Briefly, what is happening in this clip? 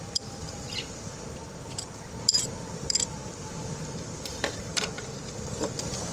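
Falsa berries simmering in sugar syrup in an aluminium saucepan, bubbling steadily.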